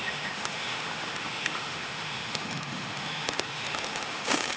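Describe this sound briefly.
Outdoor ambience.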